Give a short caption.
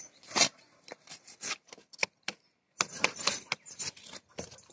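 A black Labrador moving about on concrete and playing with a plastic toy.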